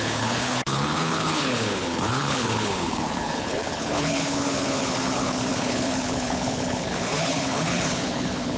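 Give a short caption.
Gasoline chainsaw running while cutting tree limbs, its engine revving up and down in pitch and settling into steadier stretches.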